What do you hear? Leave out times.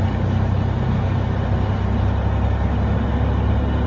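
Truck engine and road noise heard inside the cab while driving at speed, a steady low drone.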